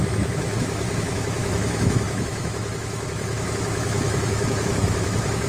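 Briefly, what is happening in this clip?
Steady drone of an engine running tube-well pumps, mixed with water gushing from two outlet pipes into a concrete channel.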